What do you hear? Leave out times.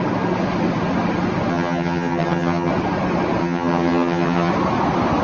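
A woman's Bhramari (humming bee) breath.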